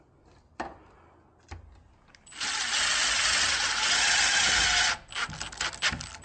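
Cordless impact driver running a screw into a screen door's top rail for about two and a half seconds, starting about two and a half seconds in and louder in its second half. Scattered tool clicks before and after.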